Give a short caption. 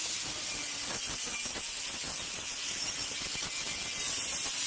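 Angle grinder grinding steel, a loud steady hiss over the motor's hum.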